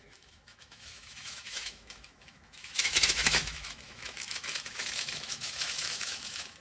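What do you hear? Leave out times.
A small plastic bag of diamond-painting drills being handled.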